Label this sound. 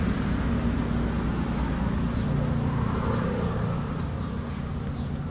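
vehicle engine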